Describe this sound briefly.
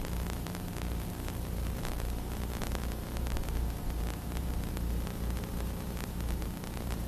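Playback noise from a blank, unrecorded stretch of videotape: a steady hiss and a low, gently pulsing hum, with faint crackles.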